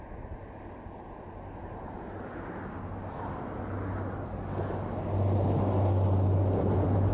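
A modern passenger multiple-unit train approaching along the track and running past close by. Its rumble and low hum grow steadily louder and are loudest near the end as it passes.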